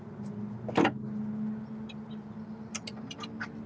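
A single sharp click about a second in, the headlamp's high/low-beam shutter solenoid snapping over, then a few faint ticks near the end, over a faint low hum.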